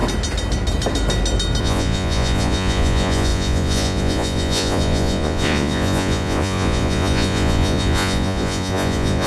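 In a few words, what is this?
freight train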